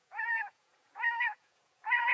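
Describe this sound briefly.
Common quail calling.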